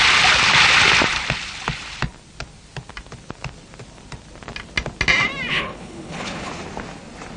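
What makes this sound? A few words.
water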